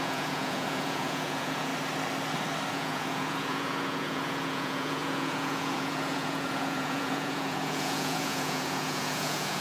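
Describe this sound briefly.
Al Ghazi diesel tractor running steadily under load, driving a PTO wheat thresher: a steady engine and machine hum under the rushing hiss of straw and chaff going through the drum.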